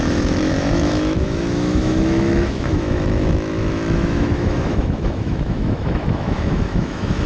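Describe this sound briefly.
Single-cylinder pit bike engine accelerating through the gears.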